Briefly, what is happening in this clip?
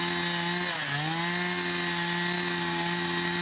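Gasoline chainsaw running at high revs while cutting a log, its engine pitch sagging and recovering again and again as the chain loads up in the wood.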